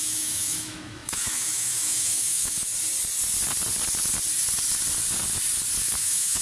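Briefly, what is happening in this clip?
Plasma torch of an ALFATEC CNC cutting table cutting steel sheet and tube.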